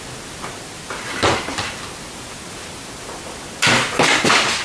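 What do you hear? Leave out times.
Hard props knocking and clattering on a table as skill toys are swapped in quick succession.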